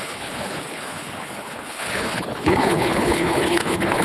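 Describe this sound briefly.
Surf breaking and washing up a pebble beach in rough seas.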